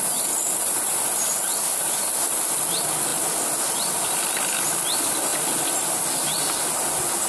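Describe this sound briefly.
Insects chirring in a steady high-pitched drone, with scattered short bird chirps over it.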